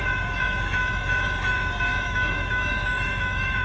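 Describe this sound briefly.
Freight train rumbling through a grade crossing.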